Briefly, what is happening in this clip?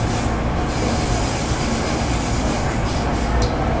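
Running sound heard inside a Hankyu 8300 series electric train car: a steady rumble of wheels on the track with some wheel squeal, and faint tones from the Toyo GTO-VVVF traction drive. The car's air conditioning is running.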